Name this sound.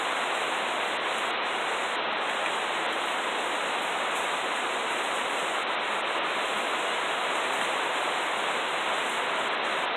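rain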